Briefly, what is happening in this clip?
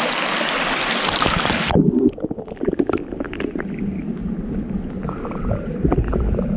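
Steady outdoor hiss.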